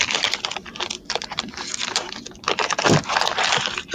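Irregular light clicks and clatter of small hard objects being handled on a desk, with a duller bump about three seconds in.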